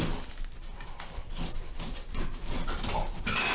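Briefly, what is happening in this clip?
Shower curtain tension rod being twisted and shifted against the shower walls: scattered clicks, knocks and rubs.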